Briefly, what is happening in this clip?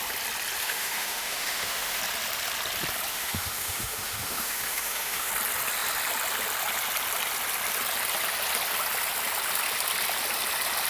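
Small backyard pond waterfall splashing steadily over stacked stone slabs into the pond, picked up by a laptop microphone.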